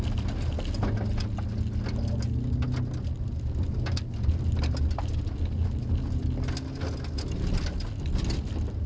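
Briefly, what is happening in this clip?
Inside the cabin of a 2002 Subaru WRX driven hard on gravel: the turbocharged flat-four engine rising in pitch and dropping again over and over through the gears, under a continuous clatter of gravel spraying against the underside and wheel wells, with many sharp stone hits.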